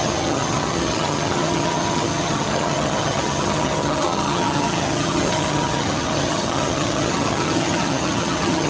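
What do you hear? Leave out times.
Steady hum of a Nippon Cable detachable chairlift's station machinery: the drive and the rows of rubber tyres pushing the hooded pair chairs through the terminal, with a low steady drone and a faint whine above it.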